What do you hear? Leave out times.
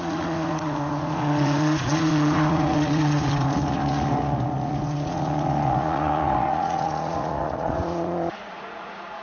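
Rally cars driven hard on a gravel stage.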